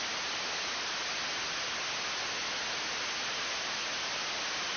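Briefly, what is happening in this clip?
Korean launch vehicle 75-tonne-class kerosene and liquid-oxygen rocket engine firing steadily on a test stand: a very loud, unchanging rushing noise.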